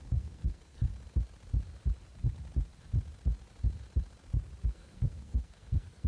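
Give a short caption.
A person's heartbeat recorded at the chest: low, evenly spaced thumps in a steady, quick rhythm.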